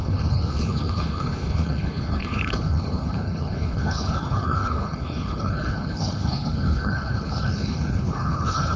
Soundscapes > Nature
Asian Koel in Nature – Smartphone Recording (Wind & Traffic Background)
Asian Koel (Cuckoo) bird singing clearly in the morning. Recorded via smartphone in a real natural environment. The audio captures authentic outdoor textures, including subtle background birds, light wind hitting the microphone, and faint traffic noise from a distance.